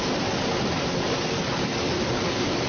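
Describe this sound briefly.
Steam locomotive S.P.L.CO. #28's whistle heard from inside the cab.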